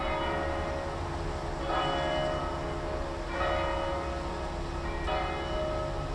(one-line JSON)
{"title": "Montagnana Province of Padua, Italy - easter-bells campane-da-pasqua osterglocken", "date": "2012-04-08 17:58:00", "description": "osterglocken, abends; easter bells in the evening; campane da pasqua, sera", "latitude": "45.23", "longitude": "11.47", "altitude": "16", "timezone": "Europe/Rome"}